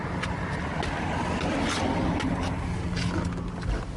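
Steady low rumble of motor-vehicle traffic, with a few light clicks scattered through it.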